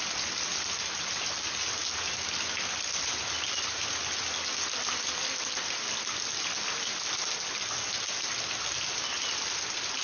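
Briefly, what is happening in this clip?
Heavy rain falling onto standing muddy water and leafy plants: a steady hiss dotted with many small, sharp drop splashes.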